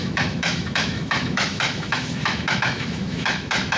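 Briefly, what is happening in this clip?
Chalk writing on a blackboard.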